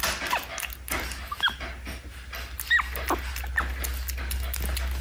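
Capuchin monkeys giving soft, high, squeaky calls: about half a dozen short chirps, each sliding down in pitch, at irregular intervals over a low steady hum.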